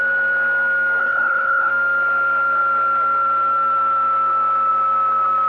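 CB radio receiver passing an open carrier with no voice on it: a steady whistle drifting slowly lower in pitch over a low hum and hiss.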